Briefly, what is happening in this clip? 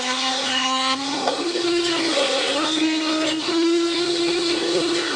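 Combination jointer/thickness planer running with a steady motor whine. Its pitch sags each time a board is cut and rises again when the cutter runs free.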